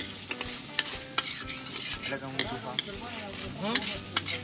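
Metal ladle stirring chicken in thick gravy in a steel karahi over a gas flame, the food sizzling, with sharp clicks and scrapes each time the ladle knocks against the pan, roughly once a second.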